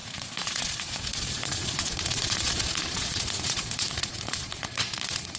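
Wood bonfire burning hard, crackling with many sharp, irregular pops over a steady low rush of flame.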